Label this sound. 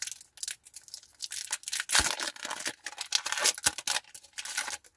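booster pack wrapper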